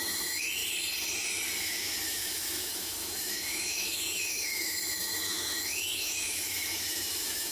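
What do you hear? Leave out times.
Knife blade drawn back and forth along the turning wet grindstone of a Tormek sharpening machine, over the machine's steady low motor hum.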